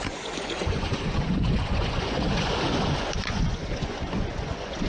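Small waves washing and sloshing against shoreline rocks, mixed with wind on the microphone, with a couple of sharp clicks, one just after the start and another a little past halfway.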